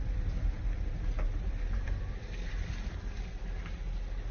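Low, steady rumble of a car rolling slowly as it pulls in to park, with a few faint clicks.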